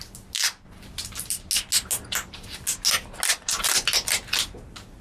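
Buldak hot sauce squeezed from a squeeze bottle onto chicken, spluttering out in a quick run of short, irregular crackly squirts.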